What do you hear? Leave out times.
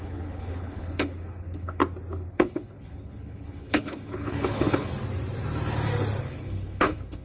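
Scattered sharp metallic clicks and knocks, about seven of them, from a 6 mm socket wrench working the screw of a hose clamp on a car's fuel-tank vent hose, over a steady low hum.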